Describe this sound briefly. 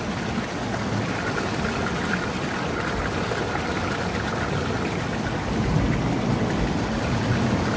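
Seawater pouring over a small ledge in a rock channel into a tidal pool.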